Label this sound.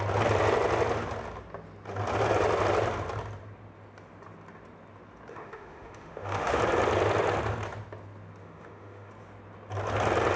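sewing machine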